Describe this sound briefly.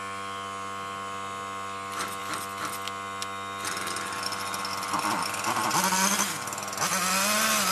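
Chainsaw cutting into a wooden log.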